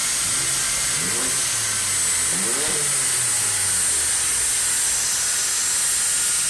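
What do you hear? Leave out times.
BMW F80 M3's twin-turbo straight-six, Stage 1 remapped and breathing through an Armytrix valved cat-back exhaust, making a full-throttle pull on a chassis dyno.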